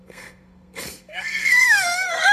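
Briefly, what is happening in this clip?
A woman whimpering and whining in fright: two drawn-out high whines, a couple of sharp breaths.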